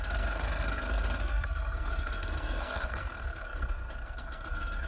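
Dirt bike engine running steadily while riding on a dirt track, with wind buffeting the microphone and a few knocks from the bumps.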